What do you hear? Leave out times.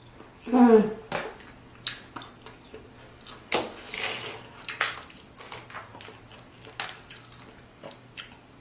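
Close-miked boiled crawfish being peeled and eaten by hand: shells cracking and snapping in many short sharp clicks, with sucking and chewing.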